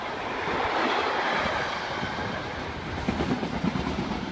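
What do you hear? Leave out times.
SNCF BB 26000 electric locomotive hauling an intermodal freight train of container and tank-container wagons, growing louder as it approaches.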